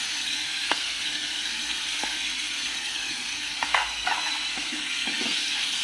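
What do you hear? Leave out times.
Grated beetroot sizzling as it fries in hot ghee in a nonstick pan.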